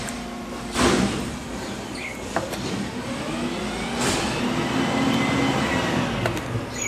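Garbage truck passing by: its engine hum swells through the middle and fades again, with a sharp noise about a second in and a high steady whine starting near the end.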